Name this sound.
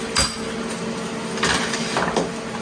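metal clinking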